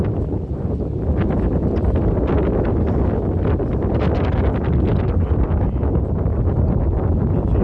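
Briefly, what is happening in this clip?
Strong sea wind buffeting the microphone: a steady, loud rumble with gusty flutter.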